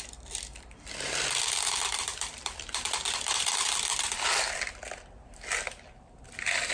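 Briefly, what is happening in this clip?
Plastic bag of hard wax beads crinkling as it is handled, in three stretches of rustling.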